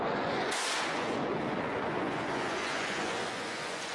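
Airstrike explosion: a sharp blast about half a second in, inside dense, loud noise that carries on and slowly fades.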